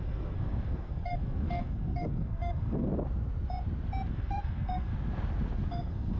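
Paragliding variometer beeping its climb tone: short even beeps about two a second, rising slightly in pitch midway, the sign that the glider is climbing in lift. Steady wind rushing over the microphone underneath, with a louder gust about three seconds in.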